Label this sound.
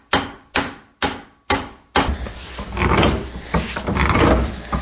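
hammer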